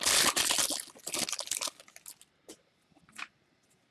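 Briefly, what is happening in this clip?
A 2015 Panini Certified football card pack being torn open by hand.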